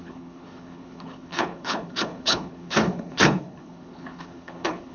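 Cordless impact driver run in short blips, about six in quick succession and then two more near the end, snugging fender bolts on a truck body.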